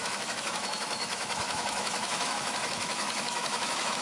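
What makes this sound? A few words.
steam traction engine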